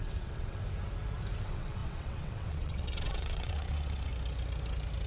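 Vintage farm tractor engines running as the tractors pass slowly. A red Farmall is the loudest as it goes by close, about halfway through. A brief hiss comes about two and a half seconds in.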